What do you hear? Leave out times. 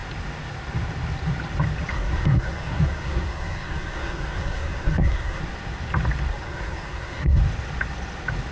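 Hollow knocks and thumps on a plastic fishing kayak's hull, picked up through the hull, as the angler shifts his weight and gets to his feet.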